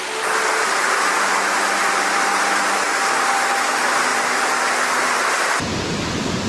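Steady rush of a mountain creek flowing over rocks. About five and a half seconds in, the sound changes abruptly to a duller, deeper flow with more rumble.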